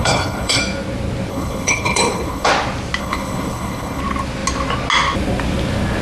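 Kitchenware clinking against a glass mixing bowl as tofu noodles are tipped in from a metal mesh strainer and sliced onion is slid off a ceramic plate with chopsticks: several sharp, ringing clinks, the loudest about four and a half seconds in.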